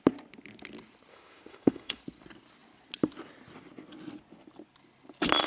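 Small screwdriver tip clicking and scraping against a plastic interior door handle as a retaining piece is pried out of it: a handful of sharp separate clicks, then a louder, brief rattle near the end.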